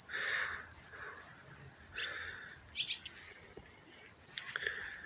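A steady, high-pitched chirring of insects such as crickets or bush crickets, with a few faint rustles and small clicks.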